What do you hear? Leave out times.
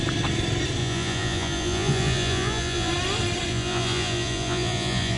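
Fimi X8 Mini quadcopter's propellers whirring steadily as it comes in to land, the pitch wavering slightly.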